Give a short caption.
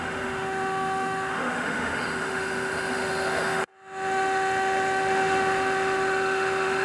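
Mazak QT Nexus 200M CNC lathe powered up and running.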